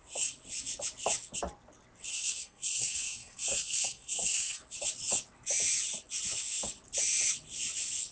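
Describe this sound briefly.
Small RC servos driving an R2-D2 holoprojector mechanism, whirring in many short high-pitched bursts of varying length as the transmitter stick moves it back and forth. Faint ticks fall between the bursts.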